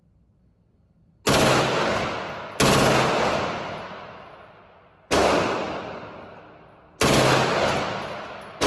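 9mm H&K MP5K submachine gun firing five reports, the first nearly one and a half seconds in, spaced about one and a half to two and a half seconds apart. Each report rings on in the indoor range's echo before the next.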